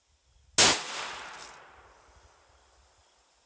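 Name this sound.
rifle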